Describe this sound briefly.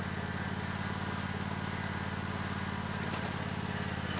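Tractor engine running at a steady, even speed as the tractor drives along.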